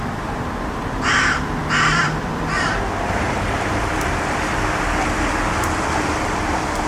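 A crow cawing three times in quick succession, the third call shorter and weaker, over a steady low background rumble.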